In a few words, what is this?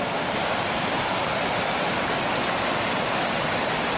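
stream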